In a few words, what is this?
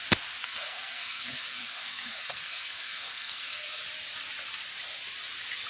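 outdoor ambience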